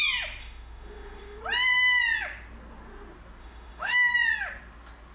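A kitten meows four times, high-pitched and insistent, about every second and a half. Each meow rises and then falls in pitch.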